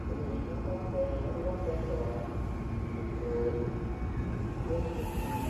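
Steady low rumble and hum of a Meitetsu 3150 series electric multiple unit standing at a station platform, its onboard equipment running while it waits to depart.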